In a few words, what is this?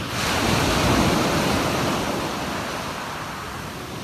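ocean waves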